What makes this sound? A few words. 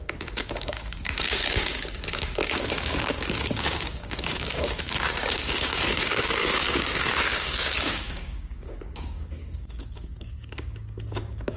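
plastic wrap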